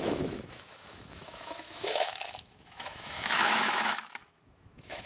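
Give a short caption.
Pea gravel scooped from its bag with a plastic cup and poured into a plastic bucket, scoop after scoop.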